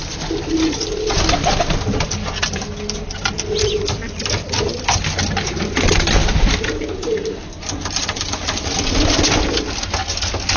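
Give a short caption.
Domestic pigeons cooing in a loft, with bursts of scuffling and knocking noise.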